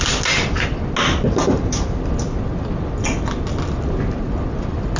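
Kitchen shears snipping through a king crab leg's hard shell and the shell cracking: a run of sharp, crisp clicks and crunches in the first two seconds, then a few sparser, fainter ones.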